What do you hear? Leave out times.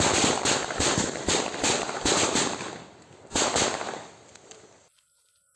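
A row of firecrackers exploding in quick succession, a fast run of sharp bangs.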